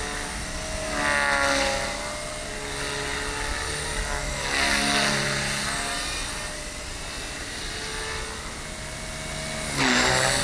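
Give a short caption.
Align T-Rex 250 electric RC helicopter in flight.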